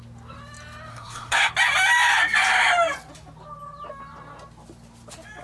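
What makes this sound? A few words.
rooster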